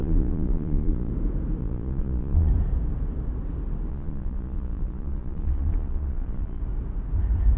Floridsdorfer Hauptstraße, Wien, Austria - Trains on Floridsdorf bridge
Recording under Florisdorf bridge. Trains are passing by, little plane is flying.
Österreich